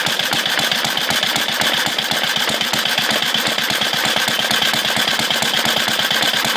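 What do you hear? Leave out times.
A restored early Briggs & Stratton air-cooled overhead-valve engine running steadily at idle. Its firing beats come in a quick, even rhythm throughout.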